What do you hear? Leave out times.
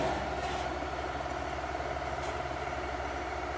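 Vibratory pile-driving hammer running steadily on a corrugated concrete sheet pile as the pile sinks into the ground, a continuous heavy hum and rumble without separate hammer blows.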